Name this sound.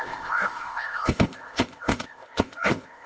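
shotgun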